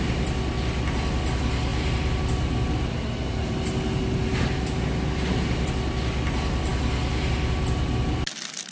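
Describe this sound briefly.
A machine running steadily with a low hum and a few steady tones, with faint clicks throughout.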